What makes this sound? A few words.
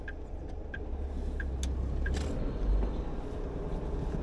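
truck engine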